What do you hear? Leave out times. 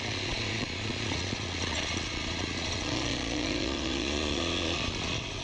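Honda NX250's single-cylinder four-stroke engine running as the bike rides along a dirt trail, its pitch rising and falling with the throttle, over steady wind noise.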